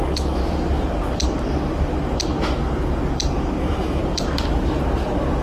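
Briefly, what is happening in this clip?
Citizen Eco-Drive quartz watch's stepping-motor pulses, picked up by a pickup coil and amplified through a small loudspeaker.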